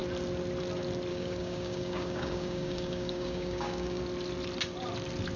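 Fish pieces sizzling in shallow oil on a large flat tawa griddle, a steady crackling hiss over a low steady hum. Two sharp metallic clicks about a second apart near the end, from the cook's metal spatula against the tawa.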